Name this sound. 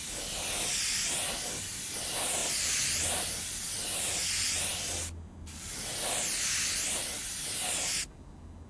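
airbrush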